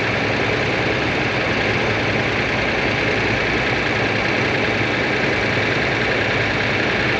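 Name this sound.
bus engine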